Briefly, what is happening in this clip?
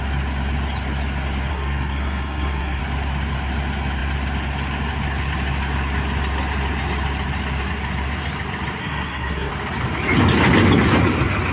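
Diesel engine of a Komatsu PC210LC excavator running steadily under work.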